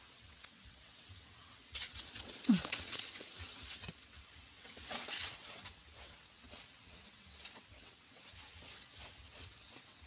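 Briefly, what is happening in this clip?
Hands scraping and crumbling dry, crumbly soil around wild yam roots.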